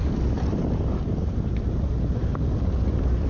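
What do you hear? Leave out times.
Wind buffeting the microphone over the steady low rumble of a sportfishing boat at sea, with water washing around the hull and a few faint ticks.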